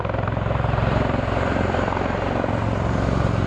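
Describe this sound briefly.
Bell Boeing CV-22 Osprey tilt-rotor in helicopter mode, climbing away from a low hover: loud, steady rotor beat over turbine noise.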